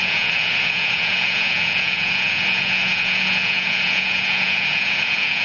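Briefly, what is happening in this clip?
Honda Civic 1.5 at speed, heard through a roof-mounted camera.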